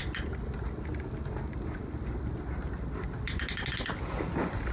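Beauceron turning and stepping about on a wooden tabletop, making light clicks: two near the start, then a quick run of about ten sharp clicks a little past halfway.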